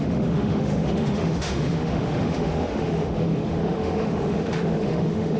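Milan-built Peter Witt streetcar heard from inside the car as it runs along the track: a steady rumble and rattle of the car body and wheels on the rails, with a low hum and a few faint clicks.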